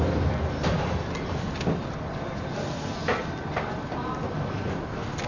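Scissors cutting through a thin, crisp pressed prawn cracker sheet: a louder noisy crackle at the start, then a string of short, sharp snips and cracks.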